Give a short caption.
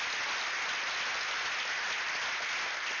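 Audience applauding steadily in a hall.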